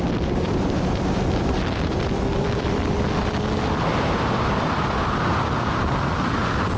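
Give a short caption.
Heavy wind rush over the rider at high speed on a Kawasaki Ninja ZX-10R.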